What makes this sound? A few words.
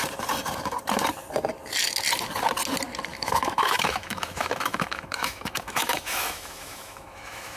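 paper leaflet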